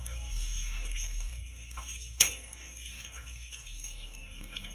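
Hands swishing and rubbing beans in a bowl of water, with small splashes and drips. A single sharp click about two and a half seconds in.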